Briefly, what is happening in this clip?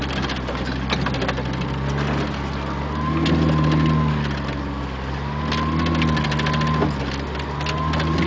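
Jeep's engine pulling over a rough dirt track.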